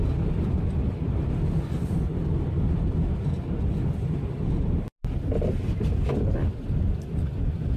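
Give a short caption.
Steady low rumble of a vehicle driving on a snow-covered road, mixed with wind noise.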